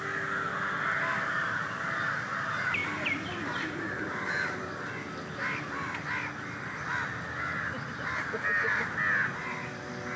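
Birds calling continuously, many at once, their calls overlapping.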